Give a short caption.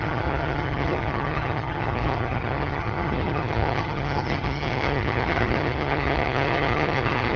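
Electric train running at speed, heard from inside the passenger carriage: a steady, loud rumble.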